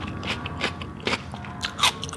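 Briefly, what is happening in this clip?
Close-miked chewing of a mouthful of raw Persian cucumber.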